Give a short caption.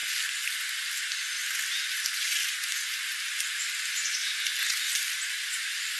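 Small seed-eating birds (a golden-crowned sparrow, dark-eyed juncos and a black-capped chickadee) pecking and husking seed on a ground bed of mixed birdseed. It sounds like scattered light ticks over a steady hiss, with only the high range left in the recording.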